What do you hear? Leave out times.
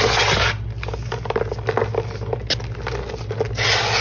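Dried slabs of Ajax and Tydbol cleaning powder crushed and crumbled by hand in a plastic tub.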